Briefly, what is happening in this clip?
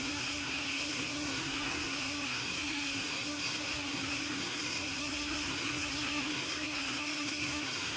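Suzuki Katana motorcycle engine running at a steady cruise through an aftermarket Super Combat muffler. A steady engine hum creeps slightly higher in pitch under a constant rushing noise.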